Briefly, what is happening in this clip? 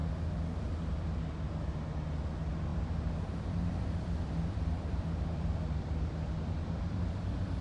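Ferry engine running steadily with a low hum.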